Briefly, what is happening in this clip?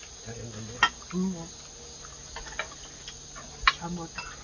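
A steady, high chorus of insects, with scattered sharp clinks of metal chopsticks and spoons against stainless steel bowls as people eat.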